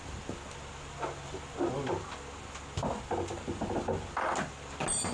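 Scattered knocks and bumps of a plywood wall cabinet being shifted and pressed against a wall, with a sharper, clinking knock near the end.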